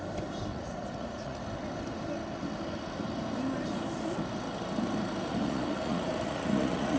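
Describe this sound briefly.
Road traffic noise, slowly growing louder.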